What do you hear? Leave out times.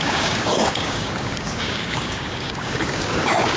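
Water sloshing and splashing as dogs swim, with a few short, louder splashes over a steady wash of moving water.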